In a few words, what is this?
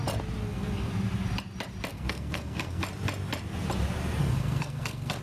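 mallet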